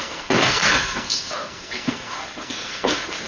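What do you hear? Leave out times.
Irregular thumps and scuffs of children tumbling and spinning on plastic-covered gym mats.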